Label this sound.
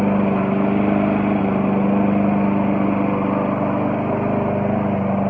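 lawn mower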